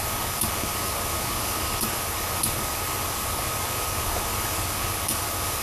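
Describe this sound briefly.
Five short, sharp computer mouse clicks, irregularly spaced, over a faint steady hiss.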